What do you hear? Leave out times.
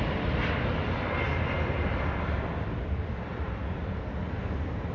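Airbus A330-941 airliner climbing out after takeoff, its two Rolls-Royce Trent 7000 turbofans at takeoff thrust.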